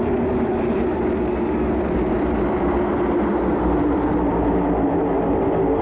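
V8 engines of a field of NASCAR Cup Series stock cars going by on the track, heard together as a loud, steady, unbroken engine sound.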